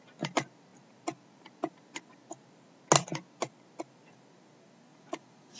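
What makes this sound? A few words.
computer mouse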